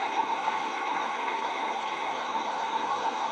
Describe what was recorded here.
Mine 7 is the only active mine in Longyearbyen and provides the town with coal. The recordings are from in the mine. The noise level inside is immense and I recorded by using contact mics on the different infrastructure connected to the machinery. The field recording is a part of The Cold Coast Archive.